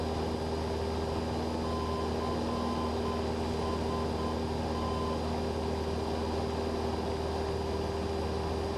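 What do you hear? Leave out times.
Cessna 172N's four-cylinder Lycoming engine and propeller droning steadily in cruise flight.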